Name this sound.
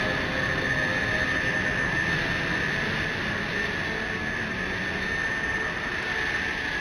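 jet engine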